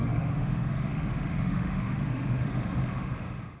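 Subaru car being driven on the road: steady engine and tyre noise, fading out just before the end.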